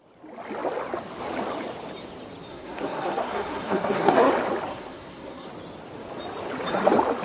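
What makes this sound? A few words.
waves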